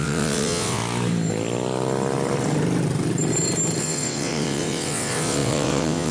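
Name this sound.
motorcycle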